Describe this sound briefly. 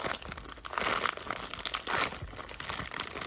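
Plastic toy packaging crinkled and torn open by hand, in spells.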